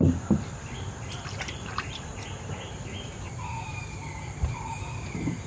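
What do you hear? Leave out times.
Outdoor rural ambience: a steady high-pitched insect drone with birds calling, first a run of quick repeated chirps.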